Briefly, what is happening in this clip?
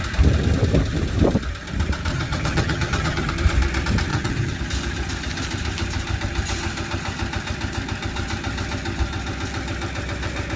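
An engine that has just started.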